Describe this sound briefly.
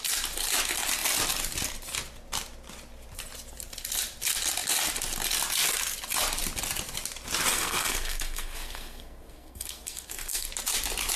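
Foil wrappers of 2020 Panini Chronicles Draft Picks football card packs being crinkled and torn open by hand, in short crackling bursts one after another.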